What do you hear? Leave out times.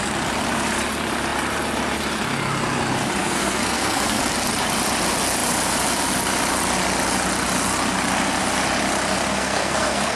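A field of Jr. Late Model stock cars running at speed around a short oval, their engines blending into a steady, dense racing noise.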